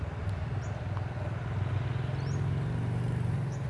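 Diesel engines of several Kubota DC-70 rice combine harvesters running together, a steady low drone. A few short high chirps sound over it.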